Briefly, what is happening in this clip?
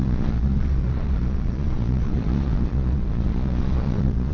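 Loud, steady wind buffeting the microphone, a dense low rumble without pause.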